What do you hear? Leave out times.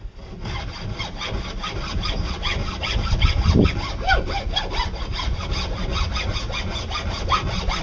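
Hand saw sawing through a pipe in quick back-and-forth strokes.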